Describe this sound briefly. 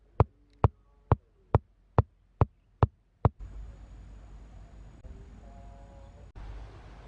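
A hand-held stone pounding wooden stakes into the ground.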